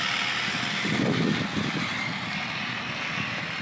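Medium-duty pickup truck carrying a roll-off dumpster driving past, its engine and tyres loudest about a second in, then fading as it moves away.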